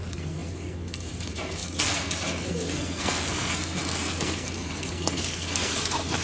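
Crinkling and rustling of foil-faced pipe insulation under a hand rubbing along a chilled-water pipe, coming in uneven stretches with a sharper crackle near the end, over a steady low machinery hum.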